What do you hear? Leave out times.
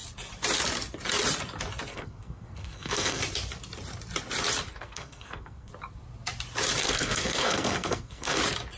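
Hands handling a gingerbread house kit's pieces and candies on a tabletop: irregular bursts of rustling and crinkling with small clicks and taps.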